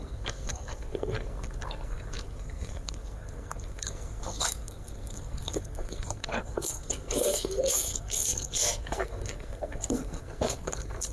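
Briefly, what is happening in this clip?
Close-up eating of fried flat rice noodles (kwetiau).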